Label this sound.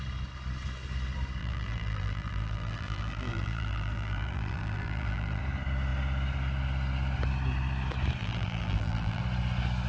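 tractor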